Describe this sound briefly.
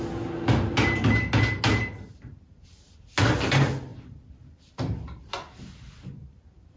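Microwave oven running with a steady hum.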